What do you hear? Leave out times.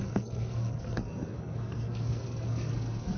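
City street ambience: a steady low hum with a few scattered light clicks and taps over it.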